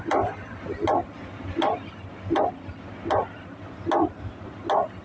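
Hand priming feed pump on a Komatsu PC200 excavator's fuel filter head, worked in and out in a steady rhythm to bleed air from the fuel system after a filter change. Each stroke gives a sharp click, about eight of them, one every three-quarters of a second.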